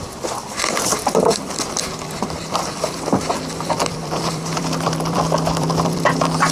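Soapy wash mitt scrubbing and squelching over a wet painted car hood, with irregular wet pats and a sharp knock about one and a half seconds in. A steady low hum comes in about halfway through and grows louder.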